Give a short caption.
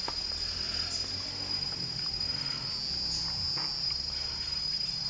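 Steady, high-pitched drone of insects calling outdoors, with a few scattered faint clicks and taps.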